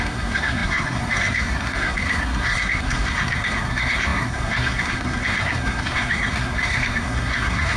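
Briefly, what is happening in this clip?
Small electric motor of a rod-building turner running steadily as it spins a fishing rod during epoxy coating of a guide wrap.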